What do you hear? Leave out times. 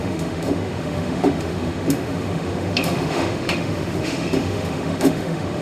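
Wooden rolling pin rolling parotta dough thin on a stone slab.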